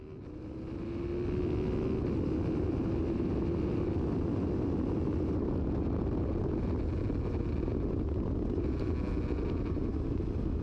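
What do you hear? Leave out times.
Onboard recording of a Suzuki SV650's V-twin engine under way, captured by a GoPro's built-in microphone: a dense rush of wind noise over the engine.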